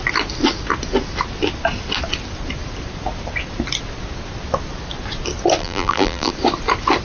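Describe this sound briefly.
A person chewing and biting raw sea bass sashimi close to the microphone: runs of rapid clicking chews, with two short lulls between mouthfuls.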